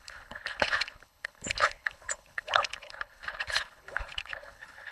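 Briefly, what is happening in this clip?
Close, irregular rustling, scraping and clicking of a climbing harness, rope and clothing rubbing and knocking against a body-worn camera during a rope-access rescue.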